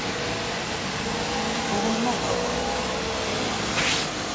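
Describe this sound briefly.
Street traffic passing by.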